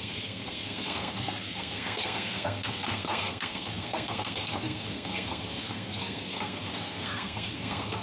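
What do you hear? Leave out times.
Metal slotted ladle stirring and scraping diced vegetables frying in an aluminium kadai, over a steady sizzle, with scattered clicks and scrapes of the ladle against the pan.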